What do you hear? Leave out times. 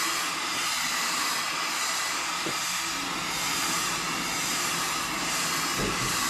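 Jeweler's gas torch burning with a steady hiss as its flame heats a silver strip to annealing temperature.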